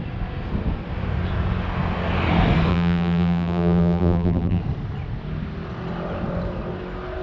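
A motor vehicle, most like a car, passes close by, its engine and tyre noise swelling and fading over about three seconds near the middle. Steady wind rumble on the microphone of a moving bicycle runs underneath.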